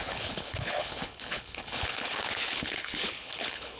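Cardboard shipping box being opened by hand: flaps scraping and folding back, with packing paper and bubble wrap crinkling in irregular rustles.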